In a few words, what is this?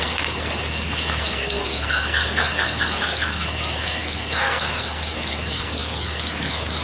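insect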